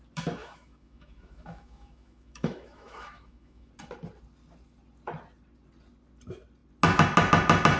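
Spatula stirring and scraping a thick ground-beef taco filling in a pan, in separate short scrapes about once a second. Near the end comes a loud quick run of knocks, about eight a second, as the spatula is knocked against the pan.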